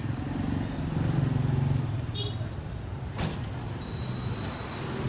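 A motor vehicle engine running at low revs, its pitch rising slightly about half a second in and settling again, with a single sharp click or knock about halfway through.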